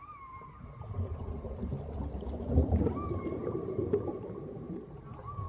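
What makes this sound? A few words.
whale call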